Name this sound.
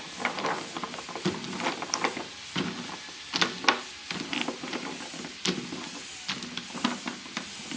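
wooden blocks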